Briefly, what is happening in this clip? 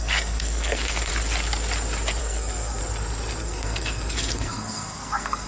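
Insects buzzing steadily at a high pitch, with scattered rustles and clicks.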